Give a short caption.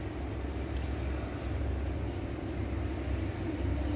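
Steady low background rumble, like a motor or distant traffic.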